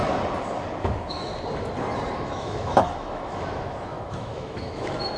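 Racquetball rally in an enclosed court: the rubber ball smacks off racquets and walls with a hollow echo, the sharpest hit about two and a half seconds in, among shuffling footsteps and brief high shoe squeaks on the hardwood floor.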